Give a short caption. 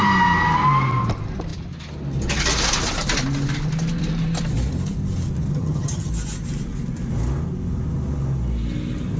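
Ford AU Falcon XR6's inline-six engine, heard from inside the cabin, revving up and down as the car is driven hard.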